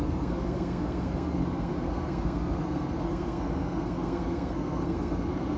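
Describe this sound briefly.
Steady cabin drone inside a Boeing 737-900 airliner during its descent: the twin CFM56 turbofan engines and the airflow around the fuselage, heard through the cabin wall as an even rushing noise with a low, steady hum.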